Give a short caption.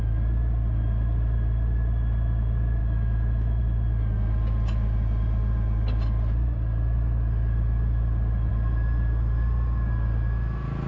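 Massey Ferguson 3690 tractor engine heard from inside the cab, running steadily under load while pulling a six-furrow wagon plough.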